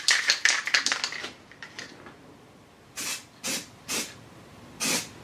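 An aerosol can of primer being shaken, its mixing ball rattling for about two seconds, then five short bursts of spray hiss from the nozzle, the primer going onto a freshly welded and ground repair patch.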